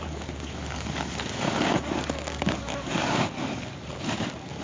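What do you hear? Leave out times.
Freshly cut grass and leaves being stuffed into a woven feed sack by hand, the sack and foliage rustling and crinkling in irregular bursts.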